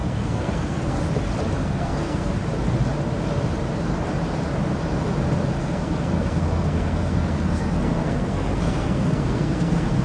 venezia la calcina - la calcina/ruskin house
venezia dorsoduro: la calcina/ruskin house
Italia, European Union, 24 October 2009